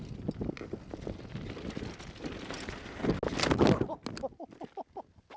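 Downhill mountain bike clattering and rattling over a rocky gravel trail, then a crash: a loud impact about three and a half seconds in as the rider goes off the edge of a berm and hits the gravel, followed by a few small knocks and scrapes.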